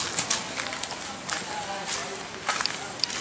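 Horses walking on a dirt trail, their hooves giving irregular short knocks, with faint voices in the background.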